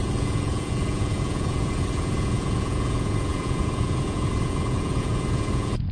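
A steady mechanical noise like an engine running, a dense rumble and hiss with a fixed hum, which cuts off about five and a half seconds in.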